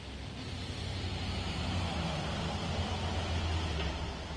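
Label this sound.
vehicle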